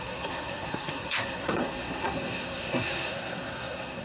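Rear hatch of a 2016 Hyundai Veloster being unlatched and lifted open: a sharp latch click, then a few lighter clicks and knocks as the liftgate rises.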